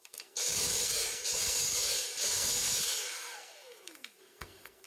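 A small electric motor runs in three bursts of about a second each with a steady high whine, then winds down with a falling pitch. A sharp click follows near the end.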